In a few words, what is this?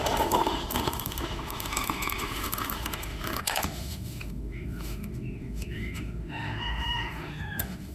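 packing paper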